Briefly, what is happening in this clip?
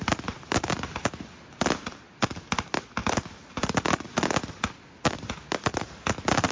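Aerial fireworks display.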